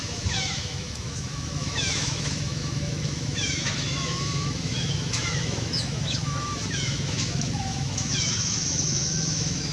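Baby long-tailed macaque giving short, high crying squeals that fall in pitch, about one every second or two, over a steady low hum.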